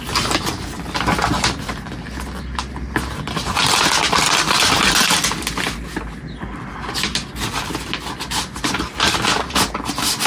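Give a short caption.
Brown kraft-paper packaging handled and opened by hand: paper rustling and crinkling in short spells.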